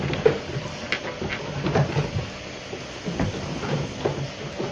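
Irregular knocks and clatter on the wooden floorboards and pens of a shearing shed as lambs move about on the boards.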